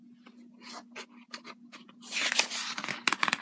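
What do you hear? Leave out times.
Paper pages of a picture book being turned: light rustles and flicks.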